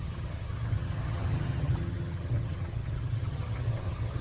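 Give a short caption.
Mini Challenge Cooper S race cars running slowly one after another along the pit lane at low revs. The engine note shifts a few times as the cars come by.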